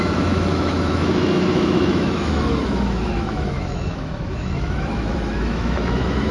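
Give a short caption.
Cat PD9000 forklift's diesel engine running steadily while the mast is worked and the truck drives, with a few sharp clanks along the way.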